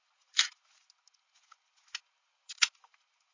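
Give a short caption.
Scattered light metallic clinks and taps of stainless steel exhaust tube bends being handled and shifted into position by hand.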